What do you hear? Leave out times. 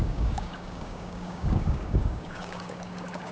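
Wind buffeting the microphone in long gusts with short lulls, over choppy water lapping and splashing close by.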